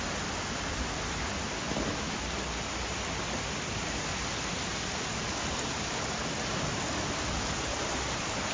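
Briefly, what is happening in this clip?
Heavy thunderstorm rain.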